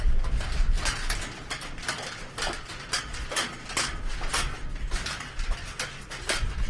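Metal prayer wheels spun by hand one after another, giving a quick, irregular string of knocks and clicks as hands strike them and they turn on their spindles. A low rumble runs underneath, loudest at the start and again near the end.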